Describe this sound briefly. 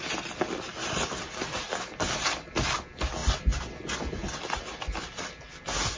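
Blue sterilization wrap rustling and crinkling as its corners are folded and pressed flat around a bowl, in faint, irregular crackles and swishes.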